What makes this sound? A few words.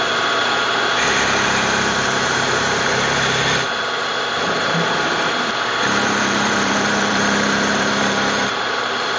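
milling machine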